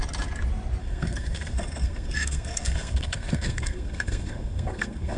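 Light metallic clicks and clinks of a wrench on the arbor bolt of a Makita circular saw as a metal-cutting disc is tightened onto the arbor, over a low steady rumble.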